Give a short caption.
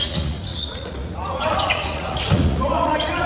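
Basketball being dribbled on a hardwood gym floor: repeated low thumps in a large gym, under a steady run of indistinct voices from players and spectators.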